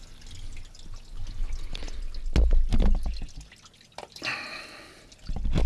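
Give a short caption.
Water dripping and trickling from a front-load washing machine that is full of water it could not drain, mixed with knocks and clunks of hands and tools on the machine.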